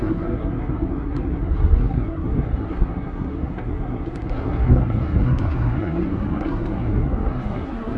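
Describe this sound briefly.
Wind buffeting the microphone of a moving bicycle, with low rumbling and uneven thumps.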